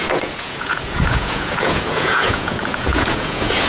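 Handling noise as the camera is picked up and moved: two sharp clicks shortly after the start, then scattered light clicks and rustling.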